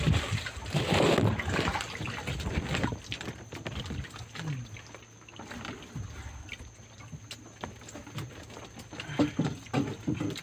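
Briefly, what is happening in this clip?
A camera tipping over and knocking against the boat under a tarp shelter.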